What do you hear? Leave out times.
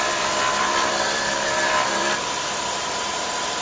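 Disc sander of a belt-and-disc sanding machine running steadily with a shop vacuum drawing off the dust, while a piece of wood is pressed against the spinning abrasive disc to round its corners.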